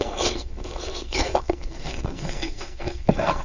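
Close-miked chewing of a McDonald's Junior Chicken sandwich, the mouthful crunching in irregular bites.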